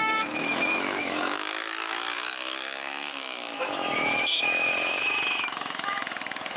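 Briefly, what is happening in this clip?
Motorcycle engines running and revving as bikes pass along a crowded road.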